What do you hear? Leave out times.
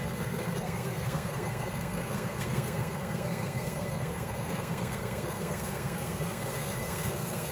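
Meat washing machine running: water churning and splashing hard in its stainless-steel tank over the steady hum of the machine's pump.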